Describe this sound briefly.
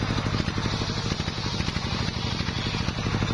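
Homemade engine-driven circular sawmill running steadily, its engine hum under the continuous hiss of the large blade ripping waru (sea hibiscus) wood into planks.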